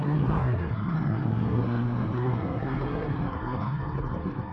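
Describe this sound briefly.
City road traffic: motor vehicles driving past, their engine pitch rising and falling as they pass.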